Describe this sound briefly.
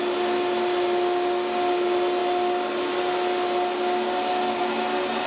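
An ATC CNC router's machinery running steadily: a constant droning tone with its overtone over an even rushing noise, unchanging throughout.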